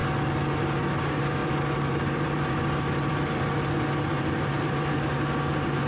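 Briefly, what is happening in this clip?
Tractor engine running steadily at an unchanging speed, a constant hum.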